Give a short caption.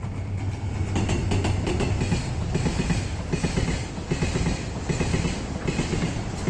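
DF200 diesel-electric locomotive passing with a train of empty tank wagons.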